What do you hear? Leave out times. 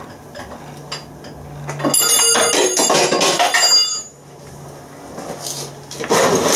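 Steel spanner clinking and ringing against the nuts of a milling machine's swivel head as they are loosened.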